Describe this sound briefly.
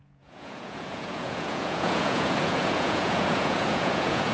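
Mountain creek rushing and splashing over boulders and small cascades.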